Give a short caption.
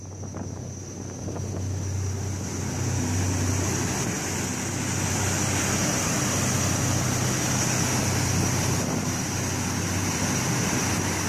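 High-speed passenger craft under way: a steady low engine drone with a thin high whine over it, mixed with rushing wind and churning wake water.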